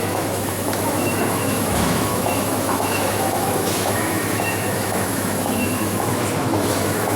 Poznan, Batorego housing estate, Tesco supermarket - cooler repair
two repair man working on a broken cooler. hiss coming out of cut pipes. tools clanks. shoppers, cash registers.